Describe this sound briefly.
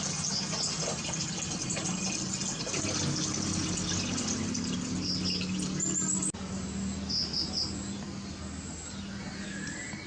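Water being poured into a glass aquarium tank.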